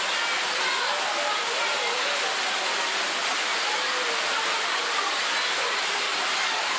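Heavy tropical rain falling on a corrugated metal roof: a loud, steady hiss. Children's voices are faintly heard under it.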